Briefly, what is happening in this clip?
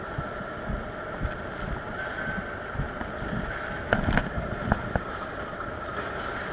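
Steady mechanical drone of baggage-hall machinery, holding two even tones.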